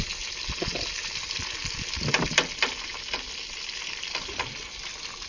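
Fish frying in hot oil in a pan, sizzling steadily, with a metal spatula knocking and scraping against the pan as the fish is stirred; the loudest scrapes come about two and a half seconds in.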